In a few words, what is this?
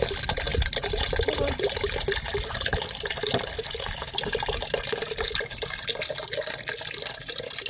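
water tap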